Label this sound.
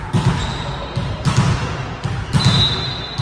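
volleyball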